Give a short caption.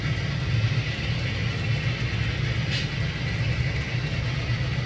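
Model freight train, pulled by a Texas and Pacific GP9 model locomotive, running along layout track: a steady low rumble of the cars' wheels on the rails and the locomotive's motor, with a couple of faint clicks.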